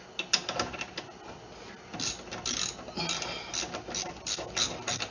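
Ratchet clicking as it turns a 13 mm socket to loosen the bolts of a Corvette's front sway bar and shock mount plate. A few light clicks at first, then from about two seconds in, steady back-and-forth strokes of about three a second.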